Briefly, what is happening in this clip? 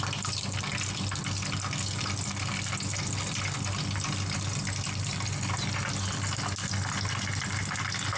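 Battered shrimp deep-frying in hot oil: a steady sizzle with fine crackling.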